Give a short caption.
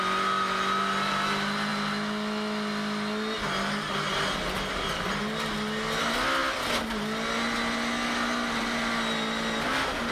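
Ford Cortina race car engine heard from inside the car, running hard at high revs. The pitch repeatedly dips and climbs back as the revs fall and rise.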